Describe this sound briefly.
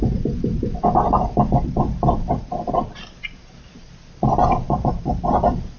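Felt-tip marker writing on paper: bursts of quick scratchy strokes.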